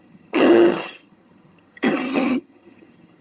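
A man hawking up phlegm from his throat: two loud, rasping hawks about a second and a half apart.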